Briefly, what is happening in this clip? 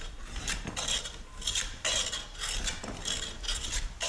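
Metal jack plane (general-purpose bench plane) being pushed end to end along a timber board.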